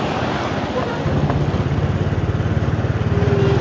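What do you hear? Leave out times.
Motorbike engine running at road speed with wind and road noise rushing over the microphone.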